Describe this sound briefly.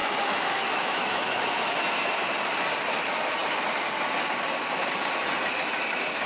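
JR East E235-1000 and E233-1000 series electric trains running side by side.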